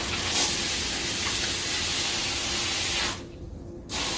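Garden hose spraying water into a concrete kennel floor drain to rinse it out: a steady hiss of spray that cuts out for under a second about three seconds in, then starts again.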